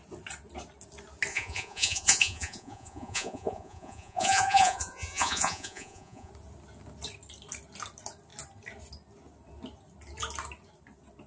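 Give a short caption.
Shallow bathwater splashing and sloshing irregularly as a hairless cat wades and paws through it.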